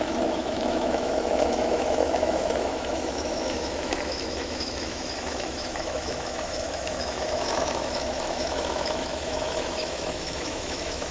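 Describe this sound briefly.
Tiny battery-powered Nn3 model train running on handlaid code 40 track.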